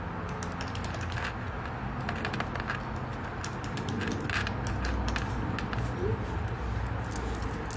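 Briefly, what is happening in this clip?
Irregular keystrokes and clicks on a computer keyboard, a few taps at a time with short pauses, over a low steady background hum.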